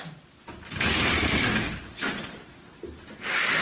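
Noises of someone moving about and handling things in a small room: a sharp knock or scrape at the start, a rough scraping stretch from about one to two seconds in, and another scrape near the end.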